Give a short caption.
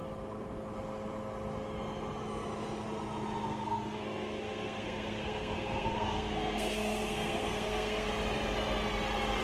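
A Class 323 electric multiple unit running through the station. Its traction motors whine in several gliding tones over wheel-on-rail rumble.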